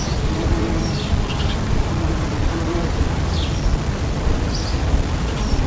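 A bee buzzing in a low hum that comes and goes, with short, high, falling bird chirps every second or so over a steady background rush.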